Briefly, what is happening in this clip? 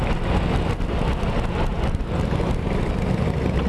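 Honda Gold Wing motorcycle cruising on the road: a steady low engine drone mixed with wind and road noise, with brief gusts of wind buffeting.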